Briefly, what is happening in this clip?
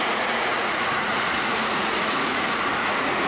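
A train passing through a station.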